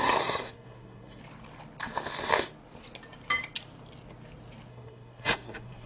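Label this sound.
noodle slurping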